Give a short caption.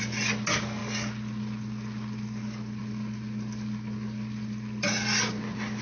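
Food sizzling softly in a metal wok as cooked quinoa is scraped in and stirred with a spatula.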